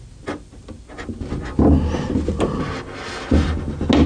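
Hobby knife blade scratching lightly along a clear polycarbonate RC truck body as a cutout is scored, with soft handling bumps of the plastic shell and one sharp click near the end.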